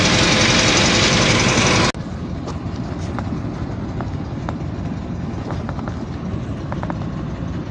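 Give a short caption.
Small wooden fishing boat's engine running steadily under way.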